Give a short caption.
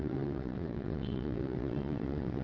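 Several large-displacement motorcycle engines running at low speed in a group ride, steady throughout.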